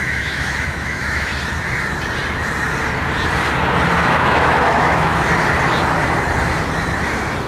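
Crows cawing over a steady background noise that swells in loudness around the middle.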